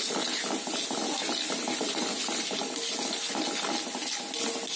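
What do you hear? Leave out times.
Ground spice paste sizzling in hot oil in a wok, stirred with a metal spoon that scrapes and clicks against the pan.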